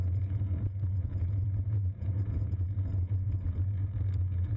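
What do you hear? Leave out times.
Steady, loud low rumble of wind and road vibration picked up by a seat-post-mounted GoPro Hero 2 as the bicycle rolls along wet pavement, with a fainter hiss on top.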